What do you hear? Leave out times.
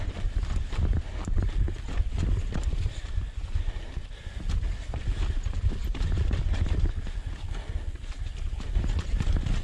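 Downhill mountain bike descending a rough, rocky trail at speed: wind buffeting the camera microphone as a heavy rumble, over a dense, continuous rattle and clatter of the bike and its tyres hitting rocks and roots.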